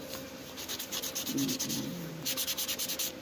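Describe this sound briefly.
Foam nail buffer block rubbed quickly back and forth over fingernails, a dry scratchy rasping in several runs of fast strokes with short pauses between them. The nails are being buffed smooth before the top coat.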